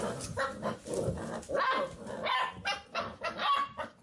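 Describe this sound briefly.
Several basset hound puppies yipping and barking, a quick string of short, high calls: the puppy 'rooing' of young hounds at play.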